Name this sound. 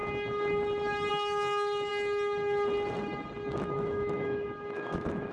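tornado siren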